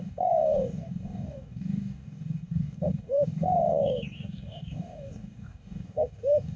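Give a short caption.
Spotted dove cooing.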